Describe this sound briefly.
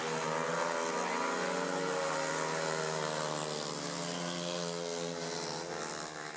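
Speedway motorcycle's single-cylinder 500 cc methanol-fuelled engine running hard through a bend on the shale track, a loud steady note that sinks slightly in pitch as the bike pulls away.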